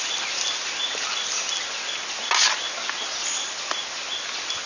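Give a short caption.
Outdoor ambience with birds chirping.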